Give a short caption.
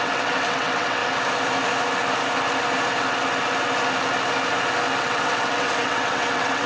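Metal lathe running with the automatic carriage feed engaged, the cutter taking the final pass as the carriage advances steadily; a constant machine sound of motor and gear train with several held tones.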